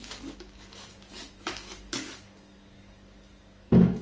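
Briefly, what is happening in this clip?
Glue-and-beer slime squelching and tearing in a few short bursts as it is kneaded and pulled apart by hand.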